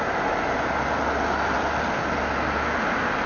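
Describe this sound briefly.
Steady, even hiss of outdoor street ambience with a faint low hum underneath that comes and goes.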